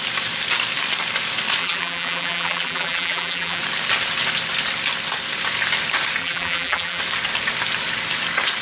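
Thin-sliced beef frying in hot oil in a skillet: a steady sizzle with frequent scattered pops and crackles.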